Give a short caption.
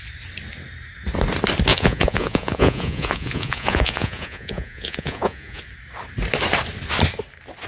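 Handling noise from a phone being carried and set in place on a magnetic mount on a bench vise.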